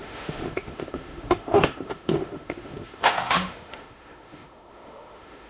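Handling noise close to the microphone: several clicks and knocks from camera gear being handled, then a louder double rustle a little past halfway as the person moves away.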